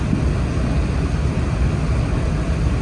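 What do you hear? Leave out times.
Steady low rumble inside the cabin of an Airbus A380 on the ground, from its Rolls-Royce Trent 900 engines at low power and the cabin air conditioning, holding an even level throughout.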